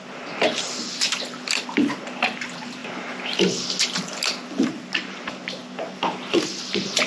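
Water dripping and lapping in irregular small plops and clicks, a few of them louder, over a faint steady low hum.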